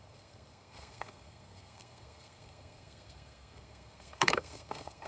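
Drain plug and hands working at a plastic oil drain pan under the motorcycle while the plug is taken out by hand: a few faint knocks, then a short sharp clatter about four seconds in, over a low steady hum.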